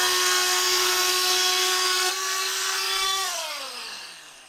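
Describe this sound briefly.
Small handheld electric sander worked against a painted alloy wheel rim to smooth filler over rim damage.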